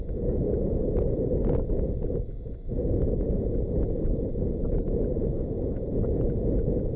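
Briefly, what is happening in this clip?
Wind buffeting the microphone.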